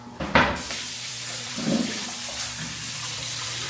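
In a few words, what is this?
water tap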